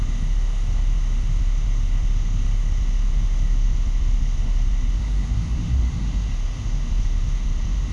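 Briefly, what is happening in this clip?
Steady low rumble of a moving bus, its engine and road noise heard from inside the passenger cabin.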